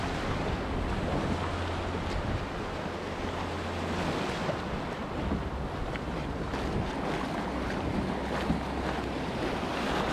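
Shallow ocean surf washing and foaming around a kayak and wading legs, with wind buffeting the microphone.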